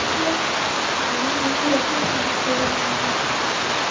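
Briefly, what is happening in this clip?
A person softly humming a slow, wandering tune.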